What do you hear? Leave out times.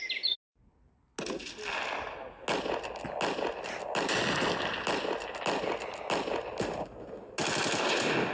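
Birds chirping.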